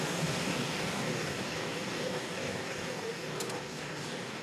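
Golf cart driving along a street, its motor running with a steady hum over road noise that eases slightly toward the end.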